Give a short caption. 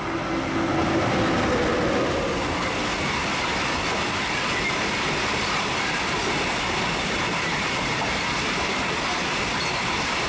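Autorack freight train of car-carrier wagons passing close by: a loud, steady rush of wheels on rail with clickety-clack and a thin wheel squeal.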